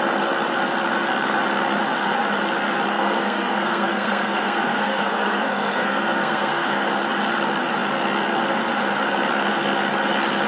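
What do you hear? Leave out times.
Clockwork motor of a Gabriel Chutes Away toy game whirring steadily as it turns the wound-up game board, a continuous mechanical drone with a low hum.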